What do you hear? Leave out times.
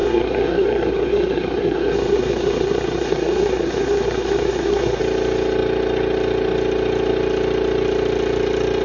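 Air compressor running steadily behind a spray-painting job, a constant machine drone that holds one pitch with no change in level.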